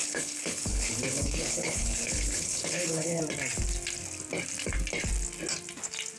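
Chopped garlic sizzling in hot oil in a steel kadai, the tempering stage of the dish, while a steel ladle stirs and scrapes against the pan in short knocks about twice a second.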